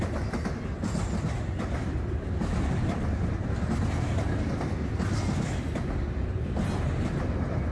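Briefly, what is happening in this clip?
Double-stack intermodal freight train rolling past close by: a steady heavy rumble and clatter of wheels on rail.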